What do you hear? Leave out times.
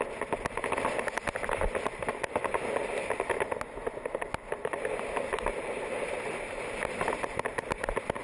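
Rush of wind and tyre noise from a road bike riding fast down a lane, picked up by a handlebar-mounted camera, with frequent clicks and knocks as it goes over the road surface.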